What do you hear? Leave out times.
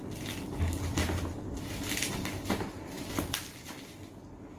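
Plastic packaging and bubble wrap crinkling and crackling as a shipped parcel is unwrapped, with many sharp, irregular crackles and an occasional dull thump.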